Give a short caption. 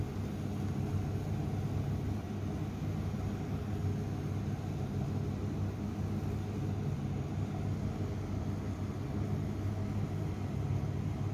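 A steady low mechanical hum that does not change.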